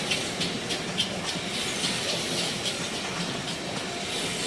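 A carousel turning: the steady rumble of the rotating platform and its mechanism, with light clicks at about three a second.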